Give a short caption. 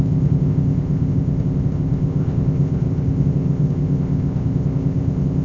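Steady low cabin noise inside an Airbus A330-223 climbing after takeoff: its Pratt & Whitney PW4000 engines and the airflow make an even roar with no change in level.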